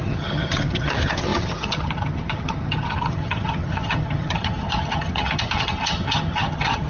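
Irregular light metallic clicks and taps of a bolt being fitted by hand into a burner's fan-motor housing, more frequent in the second half, over a steady low hum of boiler-room machinery.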